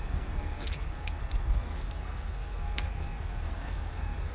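A few light, scattered clicks and taps from pliers working a hook out of a landed catfish's mouth, over a steady low rumble.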